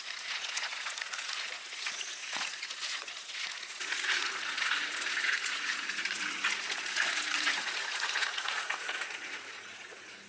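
Footsteps crunching on a gravel trail, a dense crackle of small clicks that grows louder about three and a half seconds in, with a faint low hum underneath from then on.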